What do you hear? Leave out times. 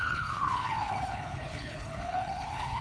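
Siren wailing.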